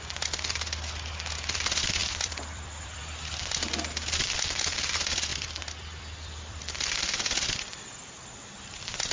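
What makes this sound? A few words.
bat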